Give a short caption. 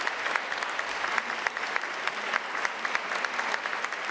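Audience applauding, a steady, dense clapping that does not let up.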